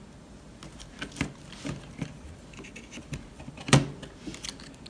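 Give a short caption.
Scattered light clicks and scrapes of a laptop touchpad module and its ribbon cable being handled and seated against the metal palmrest frame.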